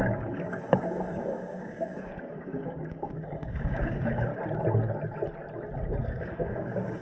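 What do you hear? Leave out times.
Underwater ambience of a scuba dive.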